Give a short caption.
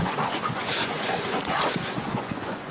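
Dogs playing together, faint, with scattered short scuffles and breathy sounds.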